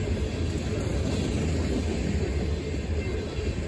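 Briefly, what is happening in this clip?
Loaded covered hopper cars of a sand train rolling past on steel rails: a steady, heavy rumble of wheels and trucks, with a few sharp clicks.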